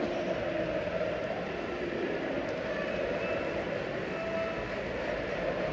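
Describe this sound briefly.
Football stadium crowd: a steady din from thousands of supporters.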